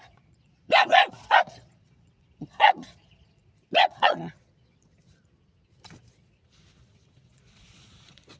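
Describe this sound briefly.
A dog barking at a snake.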